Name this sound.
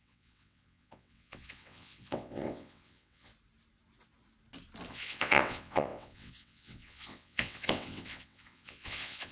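paper rubbing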